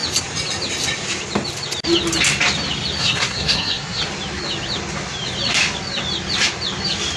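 Chicks peeping over and over in short, high, falling notes, with a few faint sharp clicks among them.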